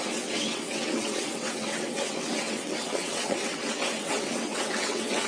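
Steady, even hiss of outdoor background noise with no voice.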